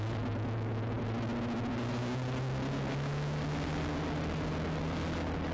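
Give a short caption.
Spec Racer Ford's four-cylinder engine running hard at high revs, heard from the cockpit, its pitch dipping and climbing a few times and otherwise holding steady. A constant rush of wind and road noise runs under it, and the recording is overloaded throughout.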